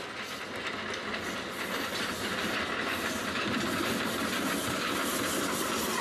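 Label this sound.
steam locomotive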